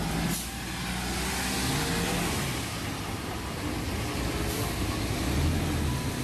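Light cargo truck driving past close by, its engine running steadily, with tyres hissing on the wet road.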